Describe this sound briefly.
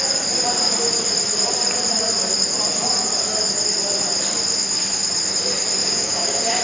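Crickets chirping in a steady high-pitched chorus, over a faint background murmur.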